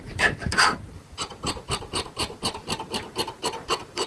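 Large tailor's shears cutting through cotton fabric on a table. After two louder clicks at the start comes a regular run of short snips, about four to five a second.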